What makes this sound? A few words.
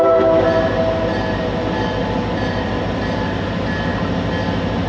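train horn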